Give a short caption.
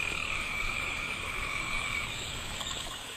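Frogs calling.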